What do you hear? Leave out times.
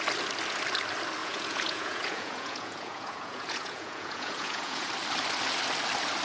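Shallow stream water running steadily over stones.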